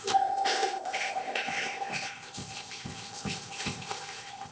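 Squid pieces deep-frying in a wok of hot oil, the oil sizzling steadily as metal tongs turn them. About half a second in, a steady tone sounds for about a second.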